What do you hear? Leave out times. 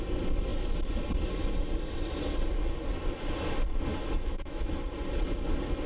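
Boeing 747-8F freighter's four GEnx jet engines running at taxi power as the aircraft rolls slowly along the taxiway: a steady, loud jet rumble layered with many held whining tones.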